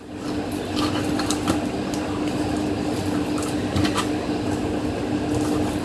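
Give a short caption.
Kitchen knife cutting raw chicken breast on a cutting board: faint scrapes and light ticks of the blade through the meat and against the board.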